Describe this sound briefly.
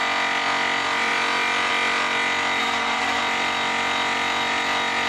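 DeWalt variable-speed polisher running steadily with a yellow airway cutting wheel buffing a metal car wheel: a constant motor whine with the buff rubbing on the metal.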